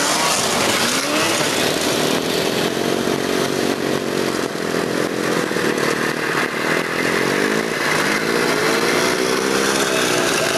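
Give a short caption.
Several vintage two-stroke snowmobile engines running as the sleds pass one after another, their pitches rising and falling and overlapping as each goes by.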